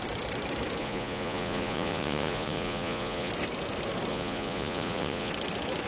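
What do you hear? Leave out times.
Cornelli chain-stitch embroidery machine running at speed, its needle beating a fast, even rhythm as it stitches, driven by its 400 W motor under the table.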